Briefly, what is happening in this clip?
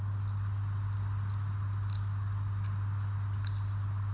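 Close-up eating sounds of a person chewing rice and dal by hand: soft wet clicks and smacks scattered irregularly, over a loud steady low hum.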